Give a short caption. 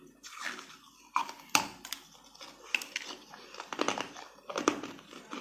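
Close-up eating sounds: biting into and chewing a pink translucent jelly-like sweet.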